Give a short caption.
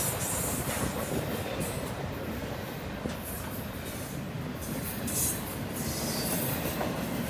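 Double-stack intermodal freight train's container-laden well cars rolling past close by, a continuous rumble and rattle of wheels on rail.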